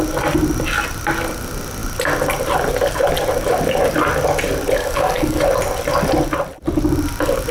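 A masher working thick, wet mustard-greens saag with flour in a clay pot, making irregular soft taps and pattering.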